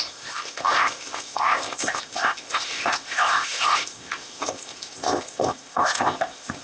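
A spoon stirring chopped garlic in hot oil in a pan: short, irregular scrapes and clicks against the pan, fading near the end.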